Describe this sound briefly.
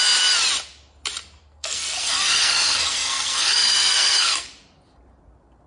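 Electric drill spinning a mixing rod in a cup of catalysed gel coat.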